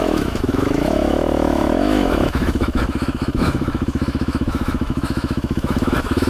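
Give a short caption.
Yamaha WR single-cylinder four-stroke enduro motorcycle engine under way.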